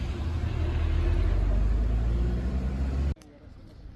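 Street traffic with a vehicle engine running close by: a steady low rumble that cuts off suddenly a little over three seconds in.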